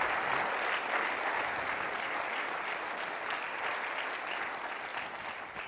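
Audience applauding: sustained clapping that begins as the talk ends and eases off slightly toward the end.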